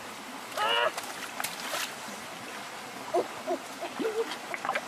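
Shallow stream water gurgling and sloshing as hands grope among the stones, with a few sharp clicks of stones knocking. About a second in, a short wavering hoot-like call is the loudest sound.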